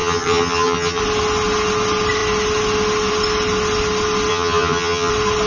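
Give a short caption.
A faint, steady hum on a single pitch, with no sawing or other sound standing out.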